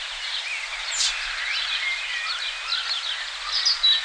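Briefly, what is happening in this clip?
Many small birds chirping and singing, with a high note repeated in quick runs.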